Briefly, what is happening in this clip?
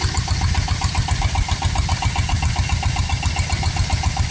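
A small engine running steadily, with an even, rapid low pulse that does not change.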